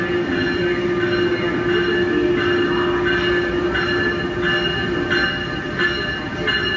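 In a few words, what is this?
electric train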